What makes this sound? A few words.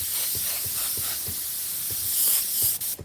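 airbrush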